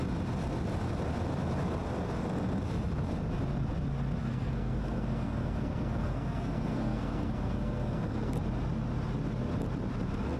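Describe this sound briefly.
Wind rushing over the microphone of a motorcycle-mounted action camera at riding speed, with a small underbone motorcycle's engine running beneath it, its note showing through at times.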